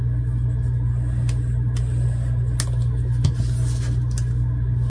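A steady low hum, with a few faint taps and clicks of paper and a plastic glue bottle being handled as paper flaps are glued and pressed down.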